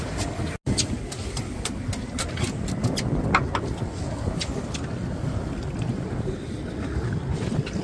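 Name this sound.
wind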